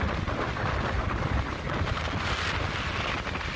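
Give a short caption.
Wind buffeting the microphone over the steady rush of large Lake Michigan storm waves breaking and washing up the flooded beach, with a few brief gusts.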